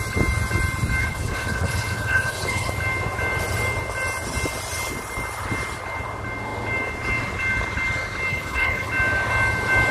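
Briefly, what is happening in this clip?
Freight train of autorack cars rolling past.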